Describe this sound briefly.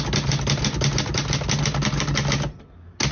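1950 Underwood Universal portable typewriter being typed on: a fast, even run of key strikes.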